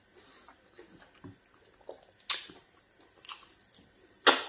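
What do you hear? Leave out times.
Close-miked eating sounds from a mouthful of pounded yam fufu and egusi soup: scattered wet smacks and clicks of chewing and swallowing.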